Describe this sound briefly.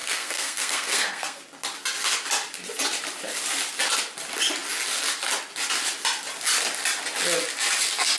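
Inflated latex twisting balloons being handled and worked together by hand: irregular squeaks, rubs and small clicks of latex against latex and fingers as a red balloon is pulled through the sculpture.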